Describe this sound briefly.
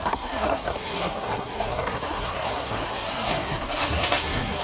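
Passenger train coach running at speed: a steady rumble of wheels on the rails, with wind noise on the microphone.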